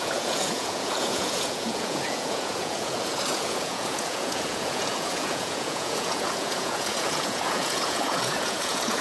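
Shallow river flowing over a rocky riffle: a steady rush of water. A few faint clicks near the end.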